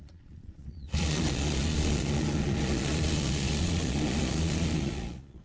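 Hot-air balloon's propane burner firing close overhead: a loud, steady blast that cuts in about half a second in, dies away for a moment near the end, then fires again.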